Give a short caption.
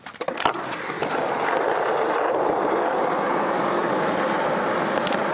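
Skateboard wheels rolling on a hard court surface close to the microphone.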